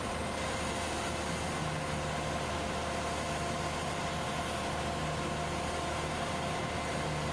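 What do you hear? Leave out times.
Heavy diesel truck engines running steadily under load as a concrete pump truck pumps and a ready-mix truck spins its drum at high speed to mix in extra water, with a steady whine over the loud engine noise.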